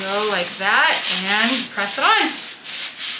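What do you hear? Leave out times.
Hands rubbing and smoothing a sheet of sticky embroidery stabilizer onto the inside of a heavy canvas jacket.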